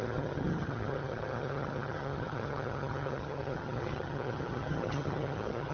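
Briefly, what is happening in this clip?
Coin-operated electric chair machine running, a steady electric hum and rumble with a few light knocks.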